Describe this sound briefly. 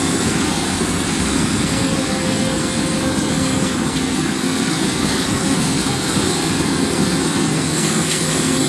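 Hidromek HMK 300LC-3 excavator's diesel engine running steadily.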